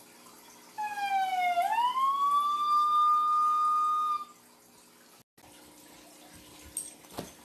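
A single whistled note about three seconds long: it dips in pitch, then sweeps up to a steady held tone and stops. A faint click follows near the end.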